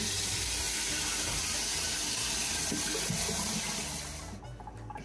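Kitchen faucet turned on and running hard, the stream pouring over cherry tomatoes in a plastic colander above a stainless steel sink; the water shuts off about four and a half seconds in.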